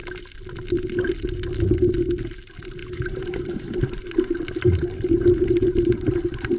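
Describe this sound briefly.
Underwater sound through a camera submerged on a coral reef.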